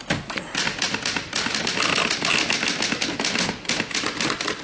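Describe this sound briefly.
Manual typewriters being typed on.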